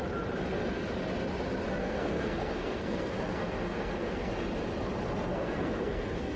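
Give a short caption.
Freight cars of a long CN freight train rolling past with a steady rumble and wheel clatter.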